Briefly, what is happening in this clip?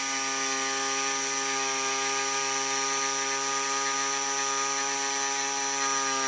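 A Makita jigsaw running and cutting through a hardwood board, with two short pauses.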